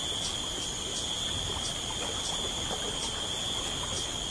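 Steady insect chorus: a constant high-pitched buzz with a fainter chirp repeating a couple of times a second.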